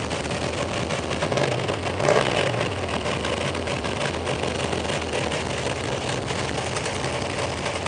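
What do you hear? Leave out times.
Classic cars' engines running as the cars drive slowly past at low speed.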